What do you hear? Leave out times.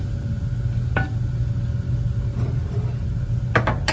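Cumin seeds frying in hot ghee in a stainless steel pan, with scattered crackles and clicks.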